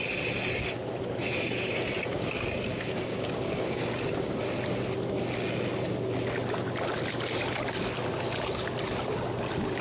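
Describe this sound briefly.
MotorGuide Xi3 electric trolling motor on a kayak humming steadily, with water slapping around the hull.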